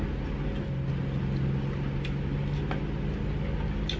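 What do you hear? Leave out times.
Eating sounds of rice taken by hand from a metal plate: chewing and mouth clicks.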